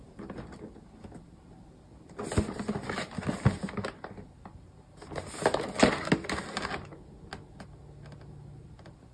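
Cardboard box being picked up and turned over in the hands: two spells of rustling, clicking and scraping against the table, a few seconds apart.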